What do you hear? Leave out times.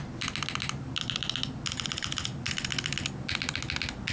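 Mechanical keyboard with stock Gateron Cream Soda linear switches, gasket-mounted on a carbon fiber plate with GMK keycaps and no dampening, typed on in bursts of quick clacks.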